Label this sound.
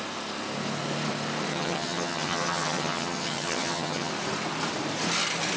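auto rickshaw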